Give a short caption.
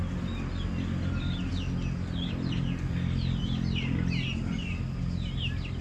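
A brood of chicks peeping continuously in high, short chirps.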